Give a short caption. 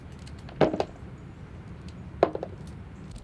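Irregular sharp snaps and knocks of knives cutting fresh cauliflower and celery by hand: the blade tapping a wooden cutting board and crisp celery pieces snapping off into a plastic colander.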